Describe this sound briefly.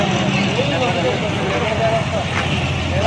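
Several men's voices talking and laughing over a steady low background hum of street noise.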